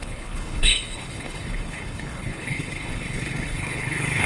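A motorcycle engine running, growing steadily louder over the last two or three seconds. A short high call sounds about a second in.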